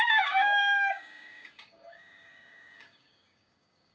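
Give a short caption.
Roosters crowing.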